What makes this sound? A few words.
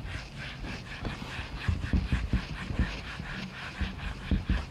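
whiteboard eraser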